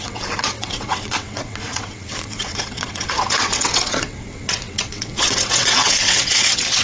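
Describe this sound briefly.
Plastic toy packaging being handled.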